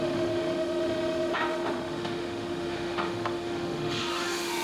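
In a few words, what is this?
table saw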